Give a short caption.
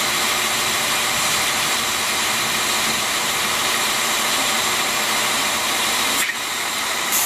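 EN57 electric multiple unit running along the platform.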